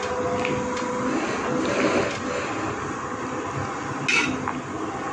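Pot of water boiling on a gas stove with a steady rushing noise as papaya leaves are stirred with a metal slotted spoon; the spoon clanks sharply against the stainless steel pot once, about four seconds in. The sound cuts off abruptly near the end.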